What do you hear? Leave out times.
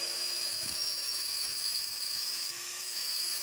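Angle grinder with a thin disc cutting into the edge of a steel axe head, a steady high whine over a grinding hiss.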